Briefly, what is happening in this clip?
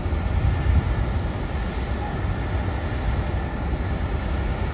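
Steady jet noise from a parked Embraer 170 regional jet at the gate: a low rumble with a faint steady high whine.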